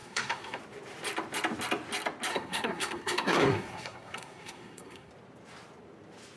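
A quick run of clicks and knocks, then one loud thump about three seconds in, followed by a few quieter ticks.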